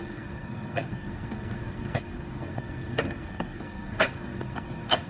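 Flush cutters snipping stray plastic strands off a 3D-printed part: a series of sharp clicking snips, about five spaced roughly a second apart, the loudest a little past the middle.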